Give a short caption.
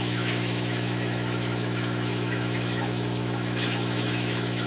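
Water pouring steadily from a bucket into a partly filled aquarium, splashing as it is slowed by a hand over the gravel bed, with a steady low electrical hum underneath.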